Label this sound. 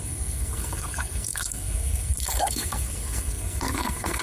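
plastic bottle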